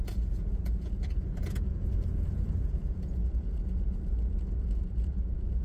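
Steady low rumble of engine and tyre noise inside a four-wheel drive's cabin cruising on a sealed highway, with a few light rattles in the first two seconds.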